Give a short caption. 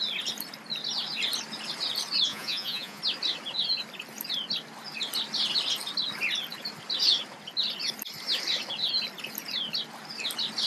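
Many small birds chirping in a dense, continuous chorus of short, quick calls.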